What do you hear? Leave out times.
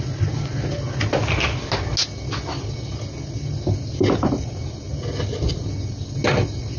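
Dried, baked dough seal being cracked and pulled away from the rim of a lidded clay cooking pot: a handful of separate sharp cracks and crumbling snaps.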